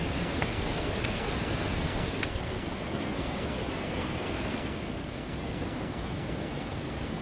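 Kempty Falls waterfall rushing and splashing over rocks, a steady loud wash of falling water that turns a little duller about three seconds in.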